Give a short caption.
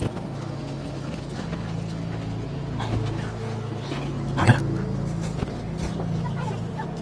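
A steady low hum with a few faint, light knocks as the bare engine block and loose gasket are handled on the bench.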